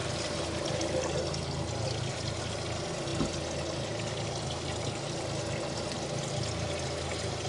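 Steady trickling, pouring water with a low steady hum beneath it, and one soft knock about three and a half seconds in.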